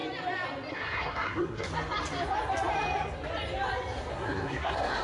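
Overlapping chatter of several people in a large, echoing hall, with a few sharp smacks about one and a half to two and a half seconds in.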